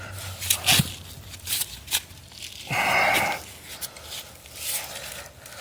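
A long-handled cable cutter being worked onto a heavy starter cable: a few light clicks, and a short rasp a little after two and a half seconds in.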